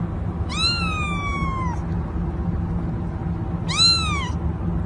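Kitten meowing twice: a long high call about half a second in that slides down in pitch, then a short rising-and-falling meow near the end, over a steady low hum.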